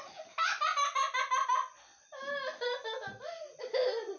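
A boy laughing hard in a quick run of high-pitched ha-ha's, then softer laughing after a short pause about halfway through.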